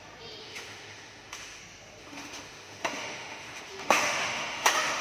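Badminton rackets striking a shuttlecock back and forth in a doubles rally, a series of sharp cracks, the last two loudest near the end.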